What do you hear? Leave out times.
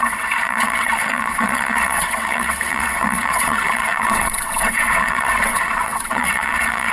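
Water splashing and lapping against the hull of a wooden stand-up paddleboard as it glides over the sea, heard up close from the board's deck, in irregular swells.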